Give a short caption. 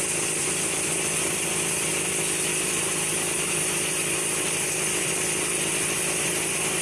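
Snowmobile engines running steadily, a loud even engine sound with a chainsaw-like edge that does not rise or fall.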